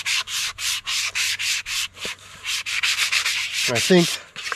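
Sandpaper rubbed by hand back and forth over the end of a weathered wooden canoe paddle blade, about four strokes a second with a brief pause midway, smoothing the end grain so the varnish will seal it. A short wavering pitched sound cuts in about four seconds in.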